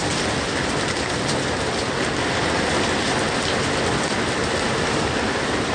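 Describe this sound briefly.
Heavy downpour: a dense, steady hiss of rain pouring down and hitting the roof sheeting close by.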